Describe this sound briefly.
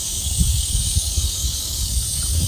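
Several young pigs grunting and snuffling.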